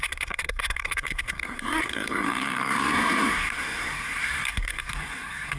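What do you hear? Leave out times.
2013 Honda CRF250R's single-cylinder four-stroke engine revving hard, its pitch climbing through the gears and dropping off several times, heard from a helmet-mounted camera. Many short clicks and squeaks from the helmet visor as the bike hits bumps run through it.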